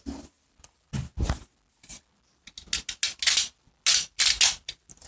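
Plastic clicks and rattles from a toy dart blaster being handled, in several quick clusters.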